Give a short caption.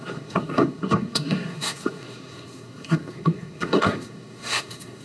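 Irregular metal clinks and knocks as a VW Jetta's front steering knuckle and wheel hub are worked free: slid off the drive axle splines and down off the strut, with the ball joint coming out of the control arm.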